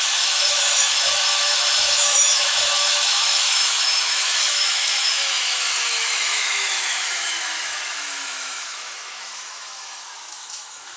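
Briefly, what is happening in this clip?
DeWalt router starting up and running at full speed with a steady high whine while it routes a latch-plate mortise in the edge of a wooden door.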